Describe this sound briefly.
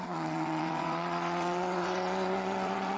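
Vintage sports car engine running hard under acceleration.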